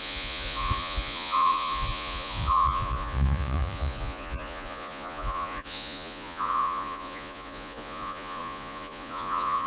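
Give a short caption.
Tropical rainforest ambience: a steady high insect buzz.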